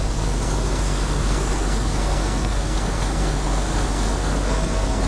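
Bizon combine harvester's diesel engine running steadily under load, with the threshing and unloading machinery going, a constant low drone.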